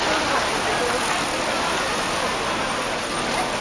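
Cars passing close by on a street: a steady wash of traffic noise, with people's voices mixed in.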